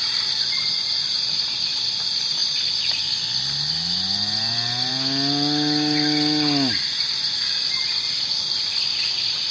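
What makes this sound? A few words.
wildebeest, lion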